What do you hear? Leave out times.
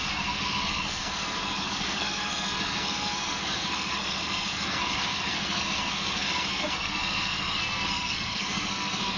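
Large vertical sawmill band saw running steadily while its blade cuts lengthwise through a thick wooden slab fed by hand, a constant machine hum with a faint whine over it.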